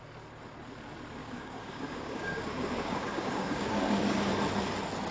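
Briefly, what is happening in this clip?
Narrow-gauge railcar 'The Goose' passing by, its engine running and its wheels running on the rails.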